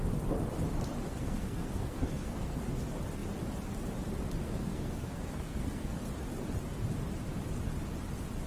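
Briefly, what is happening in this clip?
Steady rain with rolling thunder: a constant hiss of rain.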